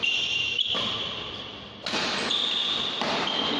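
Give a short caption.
Badminton rackets striking a shuttlecock during a fast doubles rally, about six sharp hits ringing in a large hall, with short high squeaks between them from shoes on the court floor.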